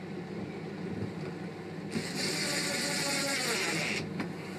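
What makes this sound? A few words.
cordless drill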